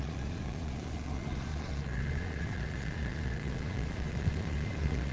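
Engine running steadily at an even speed, a constant low drone. A faint high steady whine joins about two seconds in.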